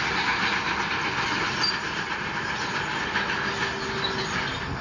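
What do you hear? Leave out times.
Shantui crawler bulldozer working, its steel tracks squealing and clanking continuously over the running engine.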